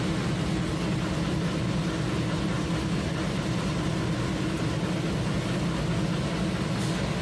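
Three-phase HVAC compressor with a seized, locked rotor giving a steady low hum while it is energised through the manually closed contactor. It is powered but does not start, drawing locked-rotor current of about 120 amps.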